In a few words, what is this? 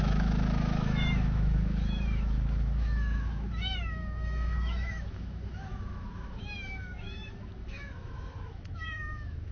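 cat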